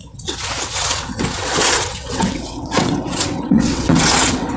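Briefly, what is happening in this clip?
A cardboard box being opened out and plastic-wrapped power adapters being handled.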